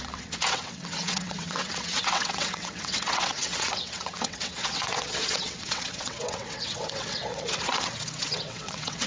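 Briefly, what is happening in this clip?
Hands crushing and crumbling dry, dusty clumps.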